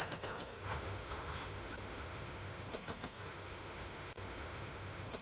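Philippine hanging parrot (colasisi) calling in three short bursts, each a quick run of shrill, very high-pitched notes. One burst comes at the start, one about two and a half seconds in and one near the end.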